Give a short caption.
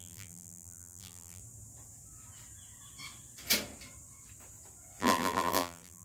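Wire dog cage being handled.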